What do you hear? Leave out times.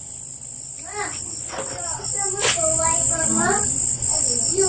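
Crickets chirping, a steady high-pitched pulsing trill.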